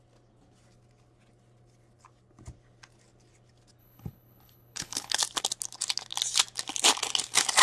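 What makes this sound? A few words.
card pack wrapper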